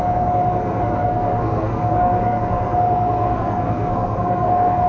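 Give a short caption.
Steady road and engine noise inside a moving vehicle at highway speed.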